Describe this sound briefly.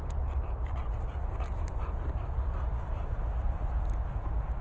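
A bulldog and a Bernese mountain dog at play.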